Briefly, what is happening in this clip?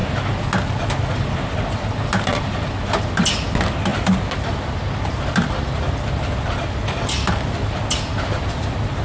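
Water drops from a gentle drizzle tapping irregularly onto wet corrugated roof panels: single sharp ticks, sometimes two or three close together, over a steady low background.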